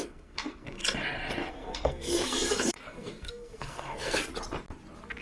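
Mukbang eating sounds: loud slurping and chewing of hangover soup with bean sprouts, with a metal spoon clinking and scraping in an earthenware bowl. The longest slurp comes about halfway through.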